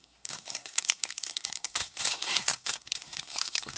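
Foil wrapper of a Topps Chrome trading card pack crinkling as it is torn open by hand. The dense crackling starts about half a second in and stops just before the end.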